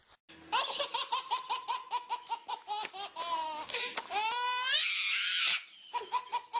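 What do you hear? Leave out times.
A baby laughing hard, in quick repeated bursts of belly laughter.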